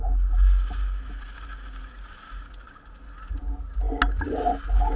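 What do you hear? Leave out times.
Water sloshing and gurgling right against a camera riding at the waterline on a model sailboat, muffled, over a deep rumble.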